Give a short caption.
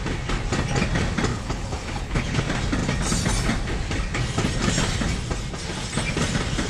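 Freight train rolling past.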